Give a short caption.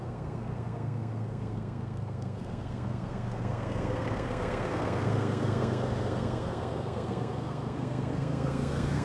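Road traffic: cars running along a seafront road, a low engine hum with tyre noise that grows gradually louder as the vehicles come closer.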